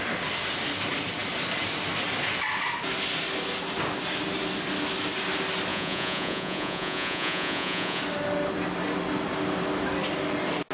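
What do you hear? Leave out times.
Shoe-factory machinery running: a dense mix of mechanical clatter and hissing air.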